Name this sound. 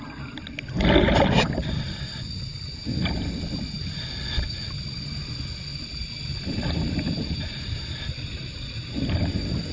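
underwater bubbles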